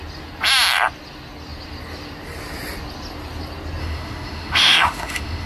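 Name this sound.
frog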